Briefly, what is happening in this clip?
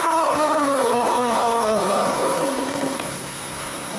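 Cat yowling during mating.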